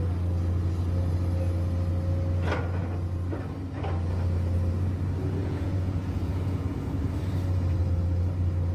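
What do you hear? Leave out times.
Komatsu PC200 excavator's diesel engine running steadily while it works, with a steady whine over the engine drone.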